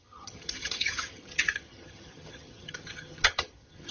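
An egg being cracked: small clicks and crunches of eggshell, then one sharp crack about three and a half seconds in as the shell is broken open.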